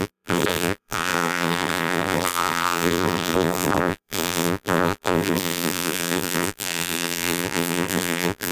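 Packaging being opened by hand: plastic and cardboard rustling and crinkling, with tearing, broken by several brief dead-silent gaps.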